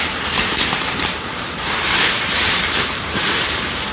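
Metallic foil gift wrap crinkling and crackling as hands pull it open around a present, with a sharp crackle just after the start and irregular crinkles after it.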